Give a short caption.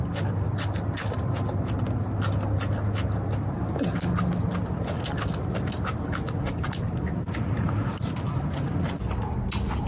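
Close-up eating sounds: irregular soft clicks and squishes of fingers mixing food in a bowl.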